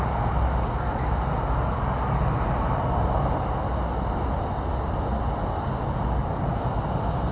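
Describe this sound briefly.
Steady background noise, strongest in the low range, with no distinct events.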